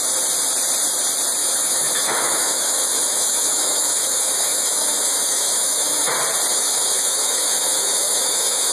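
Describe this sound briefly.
Kuraki vertical machining center milling a metal block: the spindle and cutter run with a steady cutting noise.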